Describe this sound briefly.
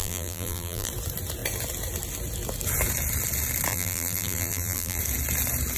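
Whole catfish grilling on a wire rack over a charcoal fire in a clay stove: a steady sizzling hiss with scattered crackles and pops.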